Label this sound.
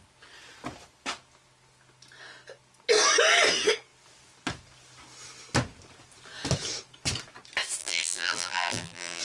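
cough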